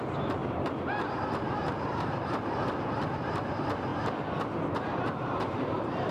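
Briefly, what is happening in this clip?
Powwow drum group.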